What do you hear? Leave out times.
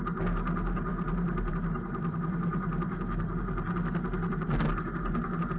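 An engine running steadily and loud at an unchanging pitch, with a few short knocks.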